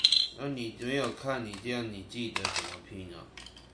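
Hard plastic Duplo-style building bricks clattering and clicking as they are handled and pressed together, loudest at the very start and again about two and a half seconds in, with a wordless voice in between.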